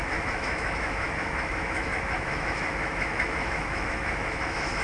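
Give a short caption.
Steady, even rushing noise with a faint constant hum, unchanging throughout.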